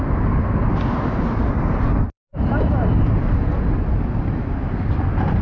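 Street traffic noise: cars passing on a road, a steady rush of engines and tyres. It drops out to silence for a moment about halfway through.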